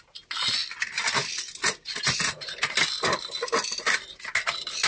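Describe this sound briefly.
Aviation tin snips cutting galvanized sheet-steel cable trunking: a run of sharp, irregular metallic snips and crunches as the blades bite and close through the metal.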